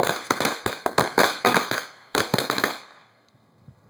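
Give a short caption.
Cutting Edge ladyfingers firecrackers going off in rapid strings of sharp pops.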